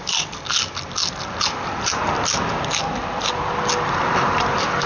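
Crunchy chewing of a raw winged bean pod: sharp crunches about twice a second, growing fainter after about three seconds.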